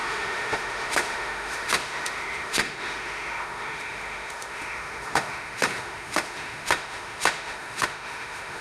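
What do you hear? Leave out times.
Carpet beater whacking stuffed cushions on a wooden table.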